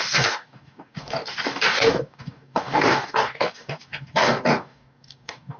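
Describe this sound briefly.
Hands handling a cardboard hobby box and foil-wrapped packs of hockey cards.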